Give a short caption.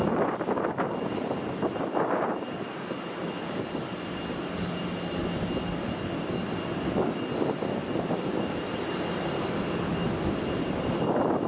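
A Boeing 777 airliner's twin jet engines running on final approach and through touchdown, heard as a continuous jet rumble that is uneven in level.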